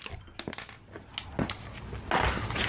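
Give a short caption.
Metal tools clinking and knocking against steering parts, with sharp metallic clicks here and there.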